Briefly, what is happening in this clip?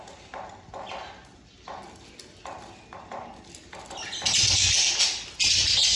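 A flock of budgerigars chirping and singing, in loud bursts with quieter stretches between.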